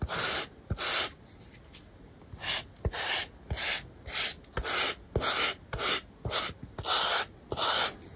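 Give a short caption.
Paintbrush stroking gold paint onto a styrofoam star.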